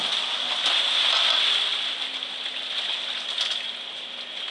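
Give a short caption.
Mini excavator running as it lifts a rusted steel heating-oil tank out of its pit: a steady hiss under a faint low hum.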